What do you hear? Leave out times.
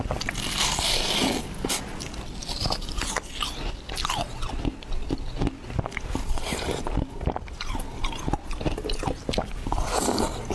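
Ice being bitten and chewed close to the microphone: a dense, continuous run of crisp crunches and crackles.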